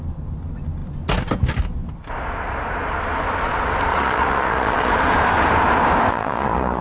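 Low road rumble inside a moving car, broken about half a second in by a quick cluster of sharp clicks. Then a car approaching on an asphalt road, its tyre and engine noise swelling steadily as it nears before cutting off abruptly near the end.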